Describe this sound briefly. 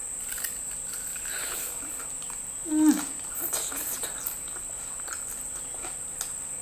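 Close-up chewing of fried fish and rice, with many small wet mouth clicks throughout.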